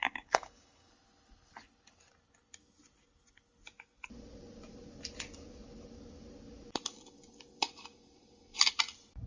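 Small sharp clicks and crinkles of a thin plastic candy-kit tray and packet being handled: a pair of clicks about half a second in, then scattered crackles a second or so apart over a faint steady hum that comes in about halfway.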